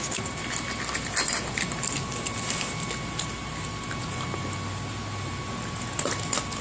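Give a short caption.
Puppy crunching dry kibble, eating from a stainless steel bowl, heard as scattered clusters of sharp crunches and clicks with pauses between them.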